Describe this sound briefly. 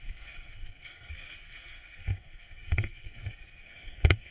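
Skis sliding and scraping over packed snow on a downhill run, with wind rushing over the camera's microphone.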